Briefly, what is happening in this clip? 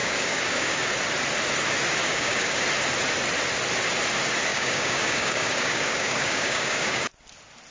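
Heavy rain pouring down, a steady hiss.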